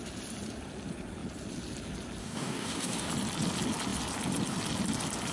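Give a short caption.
Lingcod fillet and lemon slices sizzling in melted butter in a cast-iron skillet.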